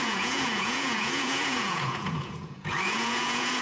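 Countertop jug blender blending a smoothie of chopped fruit and ice in two runs. Through the first run its motor pitch rises and dips about twice a second. It stops briefly about three seconds in, then spins up again at a steady pitch and winds down at the end.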